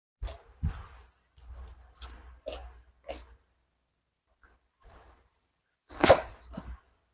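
Close-miked eating sounds: chewing and mouth noises in short irregular bursts, then a quiet gap of a couple of seconds, then a louder burst of mouth noise about six seconds in. She is eating chicken curry and rice by hand, with a raw bird's eye chili.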